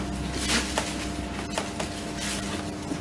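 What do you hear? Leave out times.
Soft rustling and small handling noises of a cloth dust bag as a handbag is slid out of it, over a faint steady hum.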